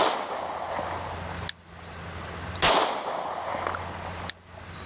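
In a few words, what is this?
pistol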